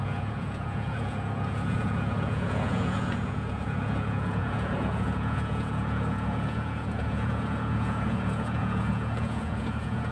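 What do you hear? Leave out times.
Engine of a three-wheeled auto-rickshaw running steadily on the road, heard from inside its cab as a constant low drone.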